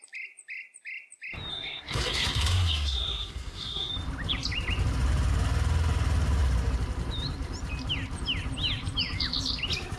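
A bird chirps in a quick, evenly repeated series. About two seconds in, a motor scooter's small engine starts suddenly and keeps running with a steady low rumble while birds go on calling over it.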